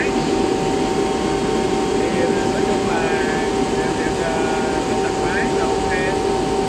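Steady industrial machinery drone with a constant humming tone, with a man's voice speaking in short stretches over it.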